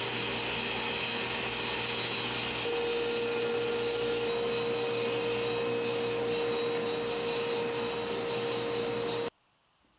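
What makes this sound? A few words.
power tools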